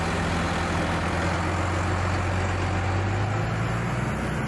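Pickup truck engine running steadily as the truck pulls away towing an empty trailer, a low hum whose pitch rises slightly a little past halfway.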